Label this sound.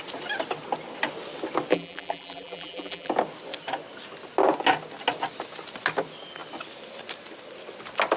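rocks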